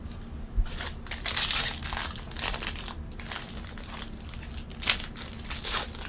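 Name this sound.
foil wrapper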